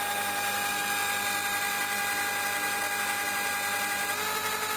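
Electric drill running at a steady speed, spinning a DC treadmill motor that is working as a generator into a solar MPPT charge controller, with a steady whine. The tone shifts about four seconds in as the drill is pushed harder against the motor's charging load.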